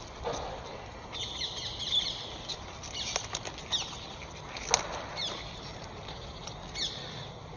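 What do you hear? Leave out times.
Cavolo nero leaves being picked and handled: leafy rustling with scattered crisp snaps and crackles. Short, high, falling chirps come and go in the background.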